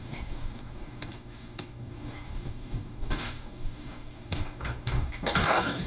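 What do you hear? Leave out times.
Kitchen counter handling sounds: light knocks and clinks of dishes and utensils.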